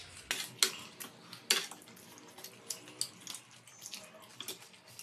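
Metal spoons and forks clinking and scraping against ceramic plates while eating, a handful of sharp clinks at irregular intervals.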